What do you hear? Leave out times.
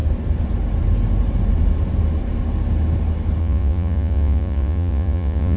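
A moving car heard from inside its cabin: a steady low rumble of tyres on the road and the engine.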